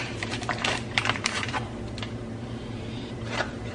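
Kitchen handling sounds off camera: a quick run of small clicks and taps in the first couple of seconds, then a few scattered taps over a steady low hum.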